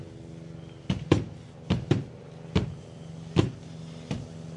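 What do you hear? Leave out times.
Firefighters' hand tool striking a burning boat over and over: about ten heavy blows at uneven intervals, some in quick pairs, over a steady engine hum.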